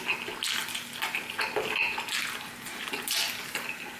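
Close-up wet mouth sounds of someone eating fried chicken off the bone: irregular smacks, slurps and sharp clicks, several a second, as the meat is pulled from a drumstick.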